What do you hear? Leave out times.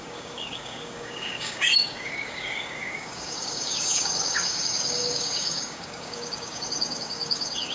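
Woodland songbirds singing.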